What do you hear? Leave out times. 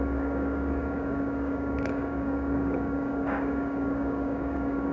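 Steady electrical hum, one constant low tone.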